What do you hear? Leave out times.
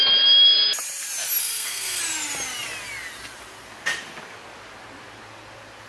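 Dremel rotary tool with a cut-off wheel grinding through the steel anti-theft breakaway bolt of a Honda CR-V ignition assembly: a high-pitched whine that jumps in loudness between stretches of cutting.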